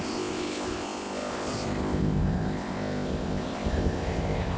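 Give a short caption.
Electric paramotor's motor and propeller spinning up to takeoff thrust.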